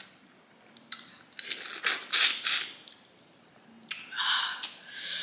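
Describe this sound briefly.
Boiled crawfish being peeled and eaten by hand: wet squishing of the shells in sauce, sucking and slurping of the meat and juices, and chewing, in scattered short bursts.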